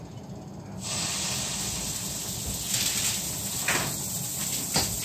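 Pancake batter sizzling in a hot frying pan, a steady hiss that starts about half a second in as the batter goes in. Two light knocks near the end.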